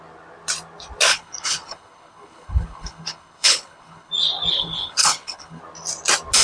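Kitchen scissors snipping through raw chicken pieces over a metal colander: a scattering of sharp, separate snips and clicks, some with a dull knock, the loudest pair about six seconds in.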